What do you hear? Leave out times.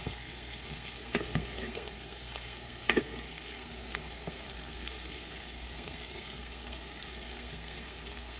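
Head-on shrimp frying in butter and garlic in a nonstick pan, a steady sizzle, with a wooden spatula clicking and scraping against the pan at irregular moments as the shrimp are stirred and turned.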